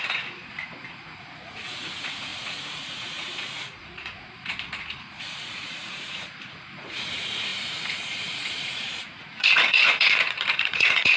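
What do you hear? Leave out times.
Aerosol spray-paint can hissing in bursts.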